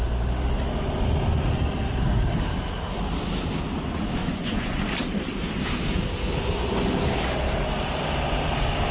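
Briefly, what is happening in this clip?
Car driving along a rough, broken mountain road: steady low engine and tyre rumble, with a couple of sharp knocks.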